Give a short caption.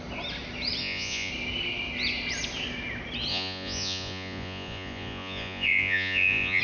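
Songbirds singing.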